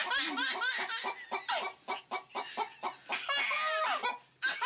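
Chickens clucking: a quick run of short calls that bend up and down in pitch, with a short break about four and a half seconds in.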